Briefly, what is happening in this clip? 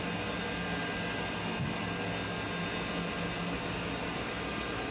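Mazak VCC-5X 20K five-axis machining centre running with its axes moving, the tilting rotary table swinging and traversing.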